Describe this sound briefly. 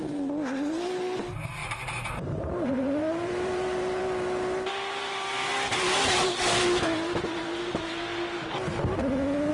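Drift car's engine at high revs, heard from inside the cockpit, its pitch dropping and climbing back several times as the driver shifts and lifts.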